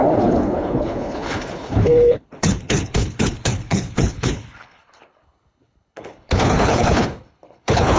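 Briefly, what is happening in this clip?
Gunfire.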